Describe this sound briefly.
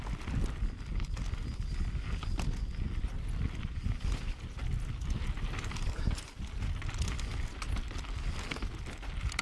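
Mountain bike ridden fast down a rough dirt and rock trail, heard from a handlebar-mounted action camera: heavy wind buffeting on the microphone over tyres rumbling and the bike rattling on the bumps.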